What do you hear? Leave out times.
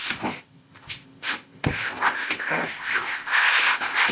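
Close-miked hands handling a paper notebook: fingers rubbing and smoothing the pages.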